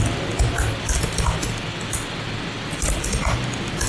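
Keystrokes on a computer keyboard: scattered single key clicks, then a quicker run of several keys about three seconds in.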